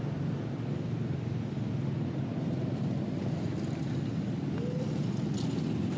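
Steady low rumble of a running motor vehicle engine.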